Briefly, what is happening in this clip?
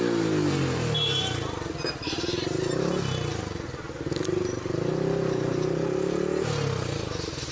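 Motorcycle engine running at low speed.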